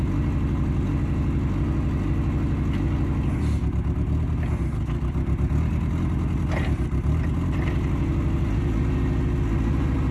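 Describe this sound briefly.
Propane-fuelled Caterpillar 30 forklift engine running steadily as the forklift is driven.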